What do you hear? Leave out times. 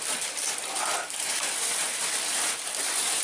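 Thin plastic bag crinkling and rustling as a mug is dug into the granulated sugar inside it, in a run of short irregular crackles.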